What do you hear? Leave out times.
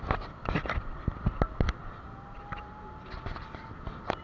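A run of sharp knocks and clicks.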